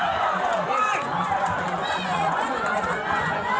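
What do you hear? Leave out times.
Crowd of spectators at a volleyball match shouting and cheering, many voices overlapping, during and after a rally.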